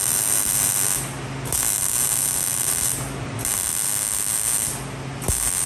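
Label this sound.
welder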